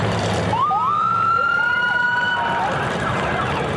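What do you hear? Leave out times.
Demolition derby car engines running.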